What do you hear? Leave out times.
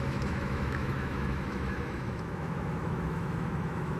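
A large engine running steadily under a wash of background noise.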